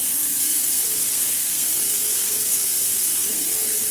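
Battered potato pinwheels shallow-frying in hot oil: a soft, steady sizzle.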